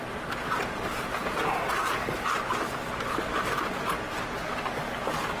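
Hot Wheels blister-pack cards being handled and pulled from a cardboard shipping case: irregular plastic clicks, clacks and rustles, with no steady rhythm.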